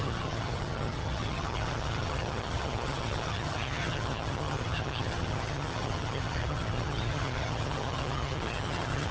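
A large flock of seagulls calling in short, harsh cries over a crowd's chatter, with a steady low rumble underneath.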